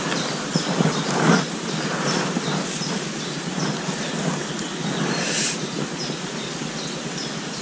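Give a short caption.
Handling noise as a pike is unhooked in a landing net on grass: jacket fabric rustling and the net shifting, with scattered soft clicks over a steady background hiss.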